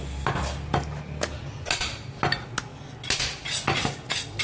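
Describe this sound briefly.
Heavy meat cleaver chopping a goat leg, meat and bone, on a wooden log chopping block: a run of sharp, irregular chops.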